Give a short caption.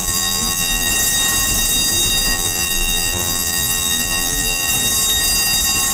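Division bells ringing steadily, summoning councillors to vote in a division, under low chatter and movement of people in the chamber.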